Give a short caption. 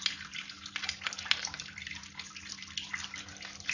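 A spatula stirring a wet mix of mashed tofu and raw egg in a glass bowl: faint, irregular squishing with light clicks against the glass, over a steady low hum.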